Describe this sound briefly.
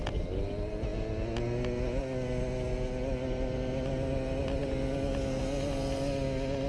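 A racing Solex moped's small two-stroke engine, heard onboard: the revs drop away early on.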